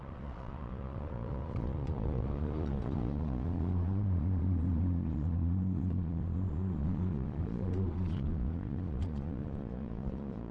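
A motor engine's steady low hum that grows louder toward the middle and then fades, as it passes by.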